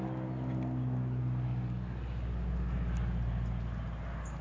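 Crop duster airplane passing low overhead: its engine and propeller drone drops steadily in pitch as it goes by, then turns to a rougher rumble that starts to fade near the end.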